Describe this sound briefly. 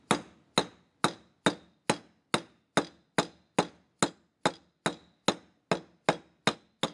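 Hammer tapping a large socket used as a driver to seat a new grease seal into a forklift wheel hub.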